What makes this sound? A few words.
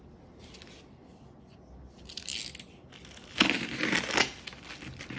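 plastic packaging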